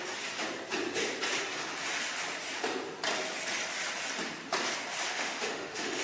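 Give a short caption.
Tamiya Mini 4WD car on a Super 2 chassis running laps on a plastic track: a steady motor-and-gear whir with its tyres and rollers rattling along the track walls, broken by frequent knocks.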